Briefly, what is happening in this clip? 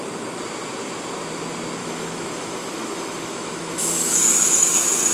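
An R68 subway train standing at the platform with its steady equipment hum.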